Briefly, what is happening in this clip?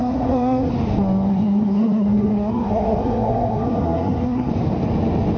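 Seventh-generation Honda Civic's engine driven hard on a circuit, heard inside the stripped cabin.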